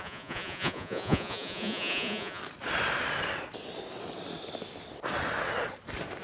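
Folding field cot being put together by hand: several short hissing bursts of hard, effortful breathing and handling noise, with a few sharp clicks from the frame.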